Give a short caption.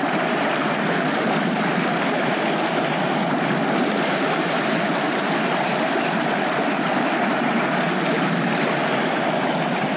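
Shallow, rocky trout creek running over stones: a steady rush of flowing water.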